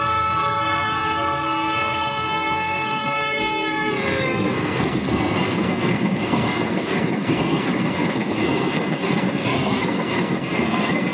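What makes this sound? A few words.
train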